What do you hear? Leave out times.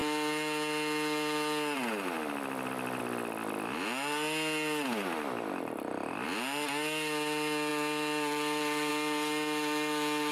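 Irvine 20 two-stroke model diesel engine running unsilenced on a 10x6 propeller at about 9,000 rpm.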